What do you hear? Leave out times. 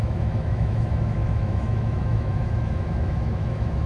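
Steady low rumble of cabin noise inside an Airbus A350 as it descends to land, with a few faint, thin whining tones held under it.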